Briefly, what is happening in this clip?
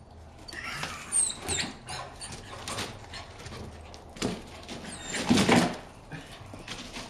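Dog vocalizing.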